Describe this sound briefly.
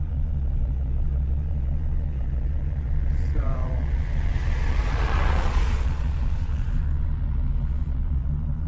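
A vehicle engine idling with a steady low rumble.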